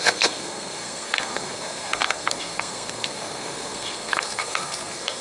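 Baby rat's claws ticking and scratching on newspaper: faint, irregular clicks, some in quick clusters, with a soft paper rustle near the start.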